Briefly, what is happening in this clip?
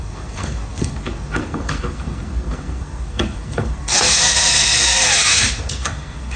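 Cordless electric screwdriver driving an M3 bolt into the stepper-motor mount.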